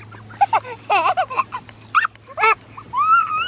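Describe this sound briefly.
Mallards quacking around a canoe.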